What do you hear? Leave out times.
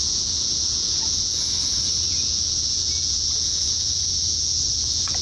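A steady, high-pitched, unbroken buzzing chorus of cicadas, over a low steady hum.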